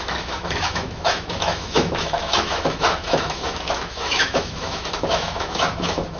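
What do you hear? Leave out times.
Irregular rustling, scraping and light clicks of plastic-sheathed Romex cable being handled and pushed into the raceway channels of foam insulation panels.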